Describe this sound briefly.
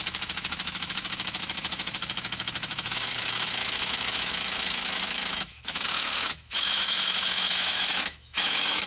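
Power impact driver with a 7/16 socket hammering as it tightens a hose clamp on the intake boot: a long run of rapid, even hammering.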